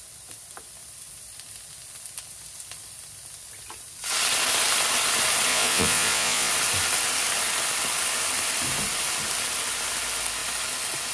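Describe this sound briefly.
Bamboo shoot wedges sizzling in oil in a nonstick frying pan.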